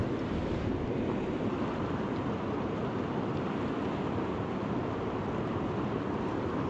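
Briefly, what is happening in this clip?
Steady rush of a fast-flowing river current over rocks.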